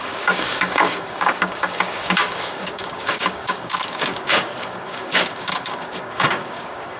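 3/8-drive ratchet with an extension clicking in irregular runs of sharp ticks as it loosens the drain plug on a composite oil pan.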